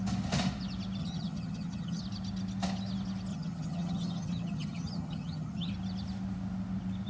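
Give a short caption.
Steady low machine hum, with a few scattered sharp clicks.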